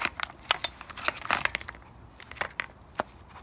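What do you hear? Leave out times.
Red plastic casing of a dismantled Black & Decker Alligator chainsaw being handled, with scattered clicks, knocks and rustles as the motor wire is fed through a gap in the casing.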